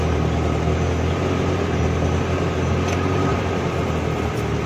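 A vehicle's engine idling steadily, heard from inside the cabin as an even low hum.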